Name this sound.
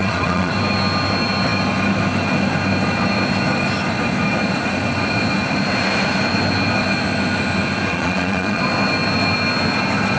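steam whistle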